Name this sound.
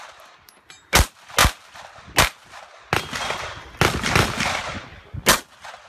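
pistol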